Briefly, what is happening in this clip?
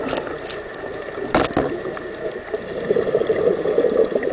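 Scuba diver breathing through a regulator underwater: a bubbling rush of exhaled air.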